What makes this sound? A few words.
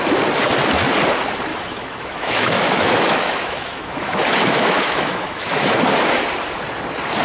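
waves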